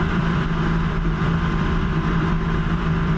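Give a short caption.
Superclass ski race boat's engine running hard at racing speed, a loud steady drone that shifts slightly in pitch a couple of times, over the rush of wind and water in the open cockpit.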